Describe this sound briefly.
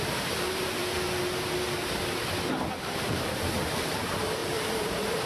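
Steady rushing of water in a log flume channel as a log boat floats along it, with a faint steady tone underneath.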